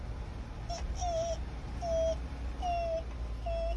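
Bus engine and cabin rumbling steadily while driving, with four short, high squeals that fall slightly in pitch, about a second apart.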